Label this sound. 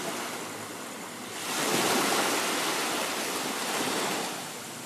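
waves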